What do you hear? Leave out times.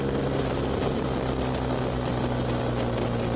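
BMW R1200GS boxer-twin engine running at cruising speed on the move, with wind rushing over the microphone.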